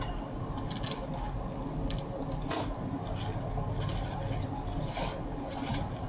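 Hands rustling and rubbing artificial greenery, wired ribbon and deco mesh while working a last piece of greenery in around the bow, with scattered small rustles and one sharp click about two and a half seconds in.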